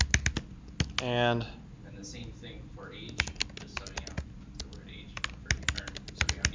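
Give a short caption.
Typing on a computer keyboard: several bursts of quick key clicks with short pauses between them, over a steady low hum.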